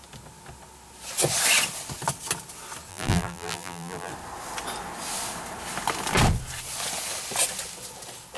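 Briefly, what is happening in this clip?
Plastic clicks, knocks and rubbing from hands working the room-lamp housing in a car's overhead console.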